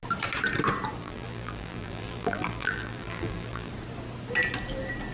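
Light clicks and dripping of liquid into a mug of coffee as a single-serve creamer cup is squeezed out into it, with the clicks bunched in the first second and a few more near the middle.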